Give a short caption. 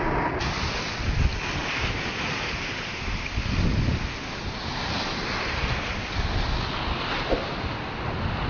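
Heavy sea waves breaking against a concrete seawall and splashing over it, with wind buffeting the microphone in gusty low rumbles. These are the high waves, about 1 to 2 m, of a tidal surge that is flooding the shore.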